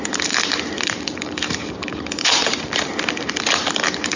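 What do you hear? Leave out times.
Foil trading-card pack wrapper crinkling and tearing as it is pulled open by hand: a run of irregular crackles.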